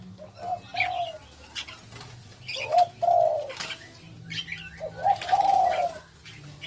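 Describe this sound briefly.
Doves cooing over and over, short low notes in twos and threes, with scattered higher chirps from other small birds.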